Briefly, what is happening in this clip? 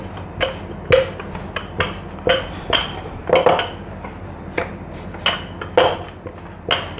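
Wooden rolling pin rolling dough on a board, knocking and clacking against it in short sharp strokes.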